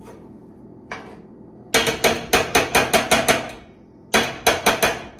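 A spoon rapping quickly against a skillet, about five or six sharp knocks a second. There are two runs: about ten knocks, a short pause, then about five more.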